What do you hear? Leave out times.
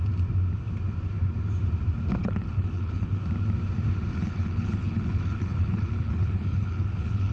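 Mercedes-Benz CLK 430's 4.3-litre V8 and tyre noise heard from inside the cabin.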